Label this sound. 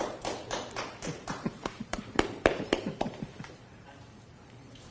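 clapping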